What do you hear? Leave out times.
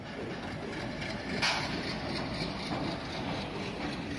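Passenger train running steadily over a rail bridge.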